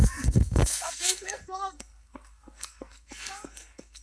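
A hand bumps and rubs the phone's microphone for under a second near the start, with a few loud thumps. Short snatches of faint talk follow.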